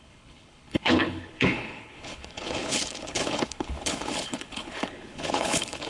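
Sinoart Black Hunter hybrid longbow shot: the string snaps forward on release with a brief low twang, and the arrow strikes the target about half a second later. Irregular rustling and crinkling follow.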